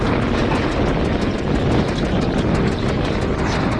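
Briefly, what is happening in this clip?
Steady, loud wind rumble buffeting the microphone over choppy sea.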